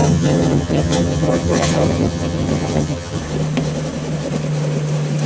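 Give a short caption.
Soft HB graphite pencil scratching continuously across paper as looping handwriting is scribbled over earlier lines, with small ticks as the lead catches.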